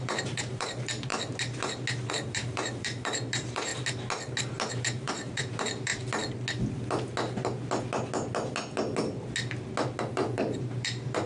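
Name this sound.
chisel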